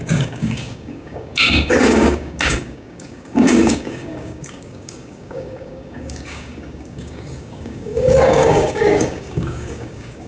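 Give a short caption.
Close-miked eating sounds of a man eating rice and curry with his hand: irregular wet chewing and lip smacks.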